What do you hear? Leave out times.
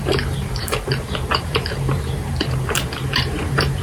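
A person chewing a mouthful of chicken sandwich close to the microphone: faint, scattered wet clicks and smacks over a faint low hum.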